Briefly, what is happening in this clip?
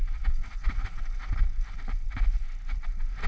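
Bicycle riding over a rough, muddy dirt track: a steady low wind rumble on the camera microphone, with frequent irregular rattles and clicks as the bike jolts over the bumps.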